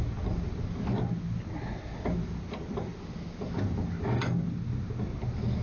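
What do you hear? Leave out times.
Metal clinks, knocks and scrapes as a round collar is worked off a bench vise's spindle and lifted away, over a steady low rumble.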